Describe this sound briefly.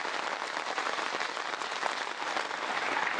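Steady rain falling on an open umbrella overhead and on wet pavement: a dense, even crackle of drops.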